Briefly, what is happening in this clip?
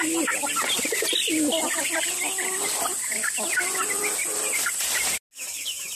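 A flock of chickens clucking and calling, many short overlapping calls.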